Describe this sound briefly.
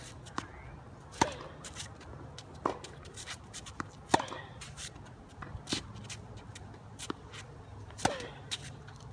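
Tennis rally.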